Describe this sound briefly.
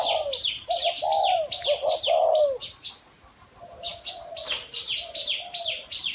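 Spotted doves cooing in repeated low phrases.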